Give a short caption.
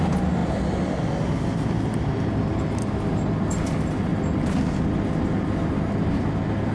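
Volvo B10BLE single-deck bus on the move, heard from inside the passenger saloon: a steady diesel engine and drivetrain hum whose pitch drifts slowly as it drives, with light clicks and rattles from the interior.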